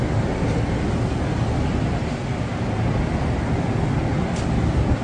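Steady low rumble of shopping-mall ambience, with a faint click about half a second in and another about four and a half seconds in.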